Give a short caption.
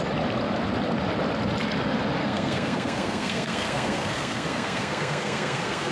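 Heavy rain pouring down: a dense, steady hiss with scattered drop ticks.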